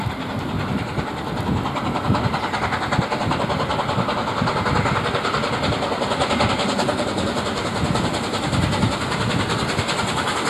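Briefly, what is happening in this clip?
USATC S160 2-8-0 steam locomotive No. 5820 approaching under steam, its rapid exhaust beats growing louder as it draws near.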